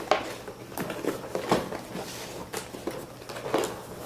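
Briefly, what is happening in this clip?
Cardboard toy box being opened by hand.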